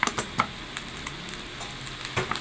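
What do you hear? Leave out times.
A metal spatula scraping and clicking against a wok as it stirs a sizzling onion sauce.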